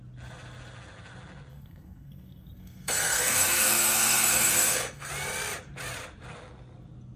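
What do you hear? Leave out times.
Cordless drill-driver with a long extension bit driving screws to fasten a recoil-system mounting plate to a gunstock.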